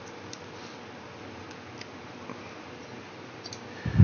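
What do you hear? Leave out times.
A few scattered knocks and clicks of hard objects being handled.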